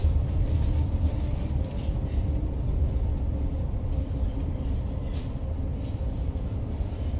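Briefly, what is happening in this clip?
Cabin noise inside a moving ЭГ2Тв Ivolga electric train.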